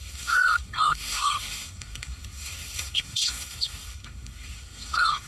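Baby monkey giving short, high, squeaky cries, several in quick succession about half a second in and again near the end. A few sharp crackles of dry grass come in between.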